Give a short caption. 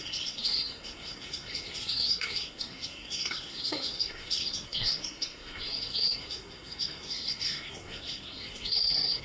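Many domestic canaries chirping and singing together.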